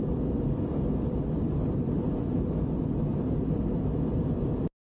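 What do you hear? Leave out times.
Steady cabin noise inside a jet airliner in cruise: engines and rushing air, deep and even, with a faint steady hum.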